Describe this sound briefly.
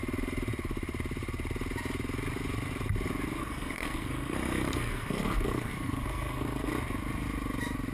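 Dirt bike engine running on a rocky trail, revs rising and falling, with rattling and scraping from the rough ground.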